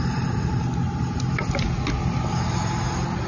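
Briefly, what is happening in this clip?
A few short clicks and taps from a hand working at the metal gutter and drip-edge flashing at a roof edge.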